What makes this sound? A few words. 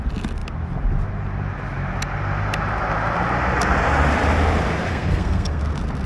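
wind noise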